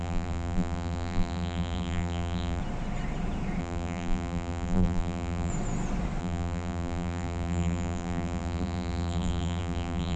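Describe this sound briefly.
Birds singing with chirps and a quick trilling call.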